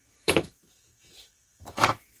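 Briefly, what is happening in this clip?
About five separate sharp clicks and knocks, spaced unevenly, from screwdrivers, a hammer and a hard plastic toy part being handled and set against a workbench.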